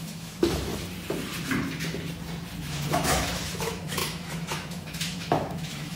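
Scattered light knocks, clicks and shuffling footsteps in a small tiled bathroom, over a low steady hum.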